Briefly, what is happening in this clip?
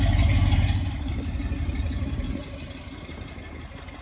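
Engine and road noise inside the cab of a 1970s Ford F-series pickup under way.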